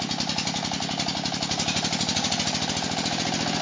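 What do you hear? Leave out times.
Single-cylinder diesel engine of a công nông two-wheel tractor chugging hard with a rapid, even beat while it pulls a cart with riders through deep mud up a slope.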